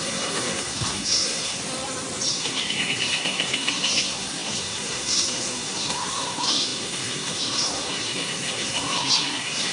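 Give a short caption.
Birds and insects calling.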